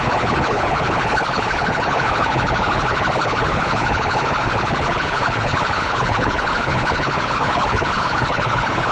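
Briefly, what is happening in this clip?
A large bank of horn loudspeakers on a sound-box rig blaring at full volume: a loud, unbroken blare, strongest in the upper middle and thin in the bass.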